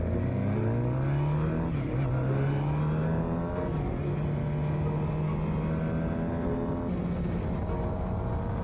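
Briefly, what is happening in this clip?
Suzuki GSX-R sportbike's inline-four engine pulling away from a standstill and accelerating, heard from on board the bike.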